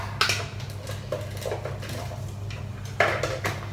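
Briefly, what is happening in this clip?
Kitchen clatter: four or five sharp knocks and clinks of things being handled.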